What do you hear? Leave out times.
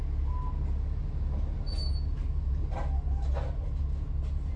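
ADL Enviro400 MMC double-decker bus engine idling steadily with a low drone, heard from inside the bus.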